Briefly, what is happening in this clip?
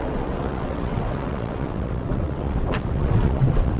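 Ocean surf washing and breaking around a rock ledge, with wind buffeting the microphone.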